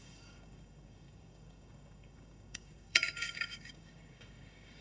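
A table knife clinking against a china dinner plate: a sharp click at the start, a faint tick just before three seconds, then a short run of ringing clinks lasting under a second.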